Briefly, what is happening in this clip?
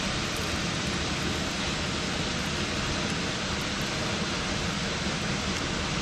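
Steady rushing of a fast-flowing river, an even noise with no breaks.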